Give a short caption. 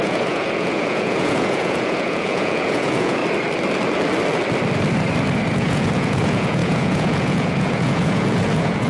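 Mascletà firecracker barrage.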